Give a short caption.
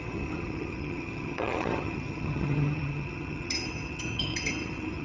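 Glass pipette knocking and clinking against a glass flask.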